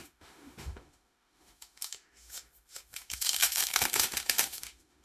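A pack of Upper Deck MVP hockey cards being torn open, its wrapper crinkling, among scattered light clicks of cards being handled. The tearing and crinkling is loudest from about three and a half to five seconds in.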